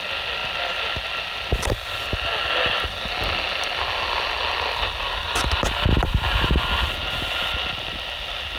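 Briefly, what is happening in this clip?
RadioShack TRC-241 handheld CB radio receiving AM channel 19 through its small speaker.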